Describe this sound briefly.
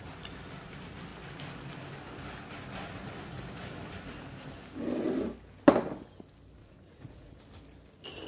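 Metal chopsticks and tableware clinking and tapping against bowls and plates during a meal, in scattered clusters of short sharp clicks.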